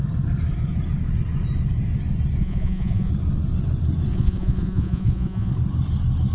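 Diesel locomotive engines running with a loud, steady low rumble.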